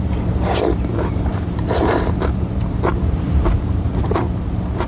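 A person eating chicken and noodles from soup close to the microphone: chewing and biting, with two short slurps about one and two seconds in and small clicks.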